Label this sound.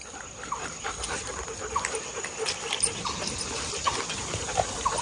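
dog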